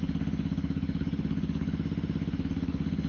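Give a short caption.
Lexmoto Tempest GT 125's single-cylinder four-stroke engine idling on its stand while it warms up.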